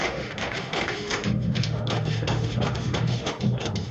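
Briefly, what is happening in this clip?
Scissors cutting through brown pattern paper: a run of quick, irregular snips and paper crackle.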